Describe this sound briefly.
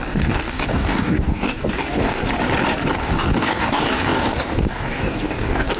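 Mountain bike riding down a bumpy dirt singletrack: constant clatter and rattling as it bounces over the ground, with tyre noise on dirt.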